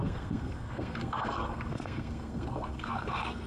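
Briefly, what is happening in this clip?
Water lapping against a plastic kayak hull.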